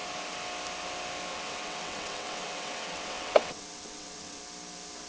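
Steady electrical hum and hiss from a videotape playing its blank lead-in. A brief chirp comes about three and a half seconds in, and after it the hiss thins out.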